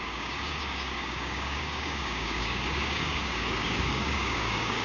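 Four-wheel-drive vehicle wading through a muddy creek crossing: its engine hums steadily at low speed, with the wash of water pushed ahead of it, growing louder as it comes closer.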